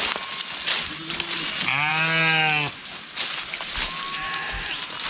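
Livestock calling: one long, low call lasting about a second, starting about one and a half seconds in, with a fainter, higher call about four seconds in. Both sit over a steady hiss.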